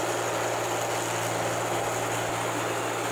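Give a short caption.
A New Holland rice combine harvester's engine runs close by with a steady drone and a strong low hum.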